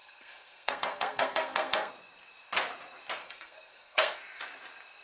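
Cooking spatula knocking against the rim of a frying pan: a quick run of about eight knocks, then four single knocks, the second-to-last the loudest.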